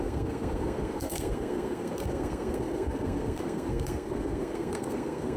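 A puppy chewing scraps of chicken, with scattered small sharp clicks of its teeth and mouth, over a steady low rushing background noise.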